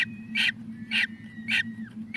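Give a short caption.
Newly hatched peregrine falcon chick calling.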